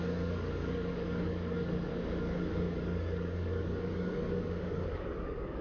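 Class 158 diesel multiple unit pulling out of the station, its underfloor diesel engines running with a steady low hum and a high whine. The sound fades away about five seconds in as the train draws off.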